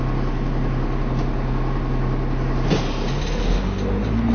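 Dennis Dart single-deck bus's diesel engine running steadily, heard from the driver's cab. About three seconds in there is a sharp click and the engine note drops, then it starts to rise again near the end.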